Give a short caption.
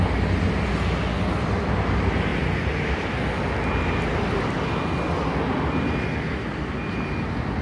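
Road traffic.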